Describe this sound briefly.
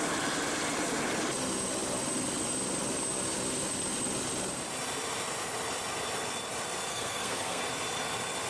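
Business-jet turbofan engines running on an airport apron: a steady rushing noise with a high whine. The sound changes abruptly several times.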